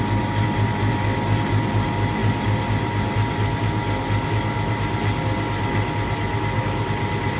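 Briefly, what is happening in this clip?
Hydraulic power unit of a 60-tonne tensile testing machine running steadily while it loads a steel test specimen: a constant motor-and-pump hum with a steady higher whine.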